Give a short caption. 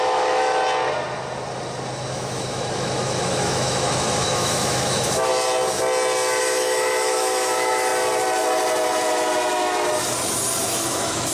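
Diesel freight locomotive's multi-chime air horn, sounded in three long blasts as a Kansas City Southern-led train approaches, with the rumble of the engines and the clatter of wheels on rail growing as the locomotives pass.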